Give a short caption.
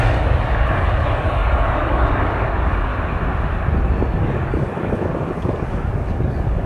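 Boeing 757-200 freighter's jet engines going past.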